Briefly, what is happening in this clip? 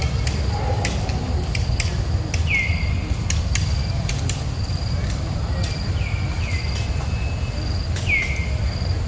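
Forest ambience.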